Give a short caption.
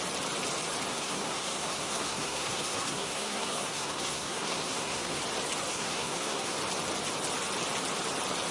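Steady rain falling on tree leaves, an even hiss with a few faint drop ticks.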